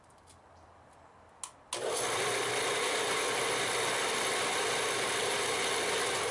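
Radial arm saw motor switched on with a click about one and a half seconds in, running at full speed with a loud steady whir as it drives the belt and spindle of a homemade wood lathe with a wooden workpiece spinning on it; the sound cuts off abruptly near the end.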